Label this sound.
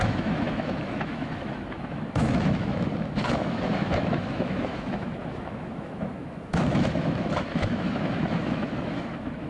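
fireworks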